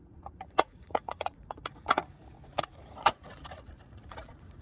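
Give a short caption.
Thin aluminium beer can, already torn open, crinkling and crackling as it is bent and its torn edges are worked by hand.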